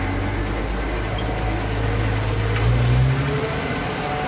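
Tractor engine running under way, heard from inside the cab, with a low steady drone. About three seconds in it briefly gets louder and rises in pitch as the revs pick up.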